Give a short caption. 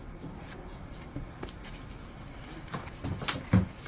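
Paper towel rustling as gloved hands fold it up off a paper plate.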